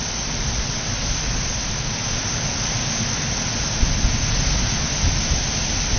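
Strong wind buffeting the microphone, an uneven low rumble with louder gusts around the middle and near the end, over the steady hiss of breaking surf.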